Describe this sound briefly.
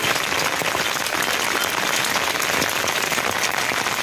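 Steady rain falling on wet ground.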